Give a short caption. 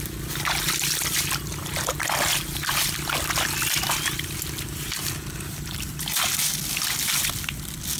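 Irregular splashing and squelching of feet in shallow water and mud across a flooded field, with a few short rising chirps and a faint low hum underneath.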